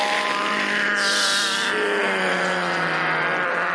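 A man imitating a diving jet fighter with his voice into a microphone: one long droning tone that slowly falls in pitch, with a hiss about a second in.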